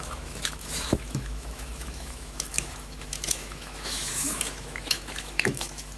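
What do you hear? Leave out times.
People eating buff chowmein: chewing and biting mouth noises.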